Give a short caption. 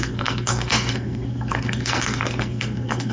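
Slime being kneaded, poked and stretched by hand, giving irregular sticky crackles and crinkly clicks, with a few louder clusters. A steady low hum runs underneath.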